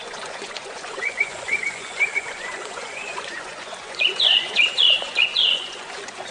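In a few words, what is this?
bird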